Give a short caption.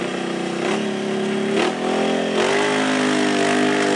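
ATV (four-wheeler) engine under hard load pulling a weight-transfer sled.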